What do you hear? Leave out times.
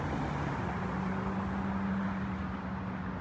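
Road traffic: cars driving past on a multi-lane road, a steady hiss of tyres with engine hum that rises and falls as vehicles go by.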